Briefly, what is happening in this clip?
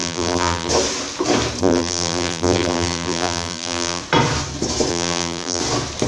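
Spatula stirring and scraping oil-fried brinjal pieces around a metal kadai.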